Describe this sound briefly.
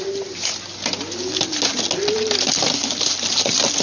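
Young racing homer pigeons cooing over and over, each coo a short rise and fall, with sharp clicks and rustles scattered throughout.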